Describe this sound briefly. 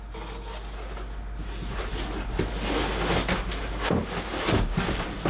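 Rummaging in a cardboard shipping box: cardboard and packing material rustling and scraping, with several sharp knocks as parts are handled inside the box.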